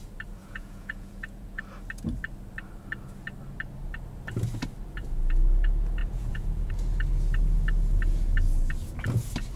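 Turn-signal indicator clicking steadily, about three clicks a second, inside the cabin of a 2021 Mazda CX-5 with the 2.5-litre turbo four-cylinder. About four and a half seconds in, the engine's low rumble grows louder as the car pulls away from the stop.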